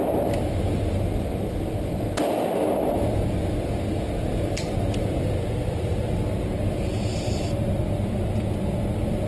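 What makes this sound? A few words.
revolver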